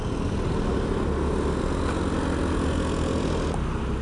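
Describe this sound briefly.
Vehicle engine running steadily as the vehicle moves off and travels, with road noise.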